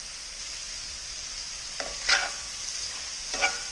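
Pheasant meat, onions and celery sizzling in butter and oil in a pan as flour is stirred in to start the gravy, a steady hiss. A utensil scrapes through the pan three times in the second half.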